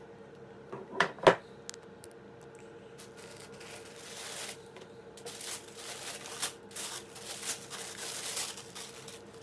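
Two sharp knocks about half a second in as a cardboard shoe box lid is lifted off, then tissue paper rustling and crinkling in irregular bursts as it is pulled open from around a pair of slides.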